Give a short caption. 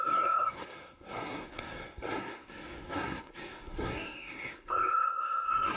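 Footsteps crashing and rustling through dry brush and juniper.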